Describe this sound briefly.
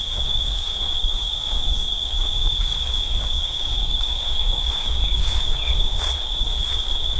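Night insects in grass keeping up one steady high drone. Under it is a low, uneven rumble from walking with a handheld camera.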